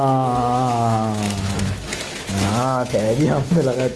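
A man's voice holding one long drawn-out vowel for about two seconds, then a shorter rising call followed by chatter.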